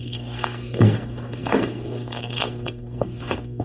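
Paperboard phone box being pried open by hand: card and paper tearing and crinkling, with about four sharp cracks as the flap gives.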